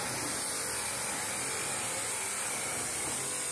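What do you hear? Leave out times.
Bench grinder motor spinning a white buffing wheel while a plastic headlight lens is pressed against it to polish the oxidised haze off.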